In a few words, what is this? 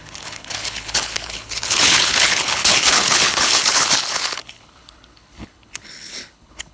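newspaper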